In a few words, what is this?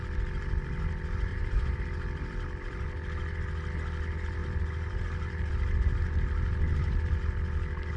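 wind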